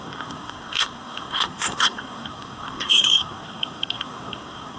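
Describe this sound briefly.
Sparse, faint clicks and short rustles of hands handling a small piau flamengo fish and its hook, close to the microphone.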